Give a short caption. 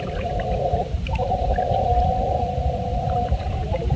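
Mantled howler monkeys howling.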